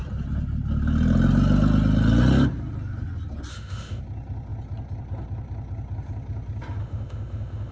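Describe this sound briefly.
Heavy earthmoving machine's engine working under load.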